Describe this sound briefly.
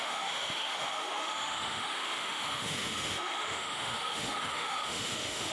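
Off-road competition vehicle engine revving up and down over and over, with voices in the background.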